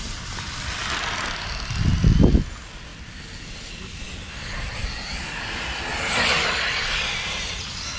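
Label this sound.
RC car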